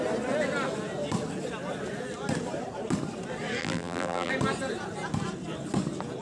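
A volleyball being struck by players' hands during a shooting volleyball rally: a string of about eight sharp slaps, irregularly spaced, over a background of spectators' chatter.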